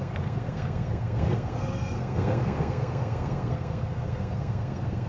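A Subaru 360's small air-cooled two-stroke two-cylinder engine running steadily at low revs as the car creeps forward.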